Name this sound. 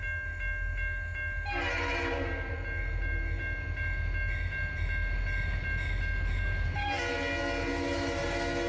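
freight train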